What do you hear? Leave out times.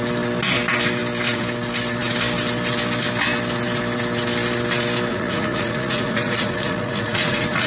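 Microwave oven running with a steady hum while an egg cooks inside, with a few sharp pops now and then from the egg.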